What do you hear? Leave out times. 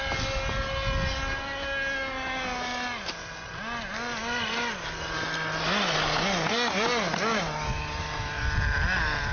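Small glow-fuel two-stroke engine of an HPI nitro RC truck running at high revs, its pitch repeatedly climbing and dropping back as the throttle is worked while it drives.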